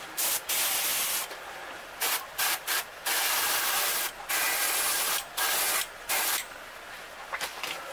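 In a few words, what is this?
airbrush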